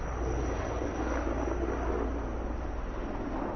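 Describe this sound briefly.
Firefighting aircraft flying low overhead.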